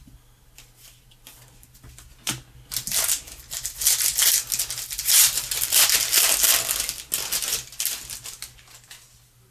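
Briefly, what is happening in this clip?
A foil trading-card pack wrapper being torn open and crinkled by hand.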